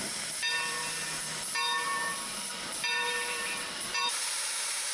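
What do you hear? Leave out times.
Steam locomotive Texas State Railroad #30 moving slowly.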